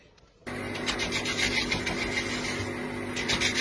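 Rubbing and scraping as white rope lacing for a dhol is handled, over a steady hum; the sound starts abruptly about half a second in.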